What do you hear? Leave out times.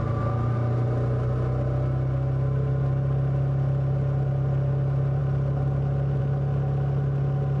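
Motorcycle engine running at a steady pitch.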